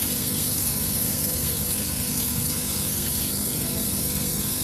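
Steady sizzling hiss of cauliflower, vegetables and scrambled egg frying in a hot pan.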